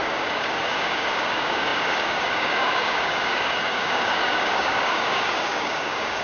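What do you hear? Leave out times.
Steady indoor background noise.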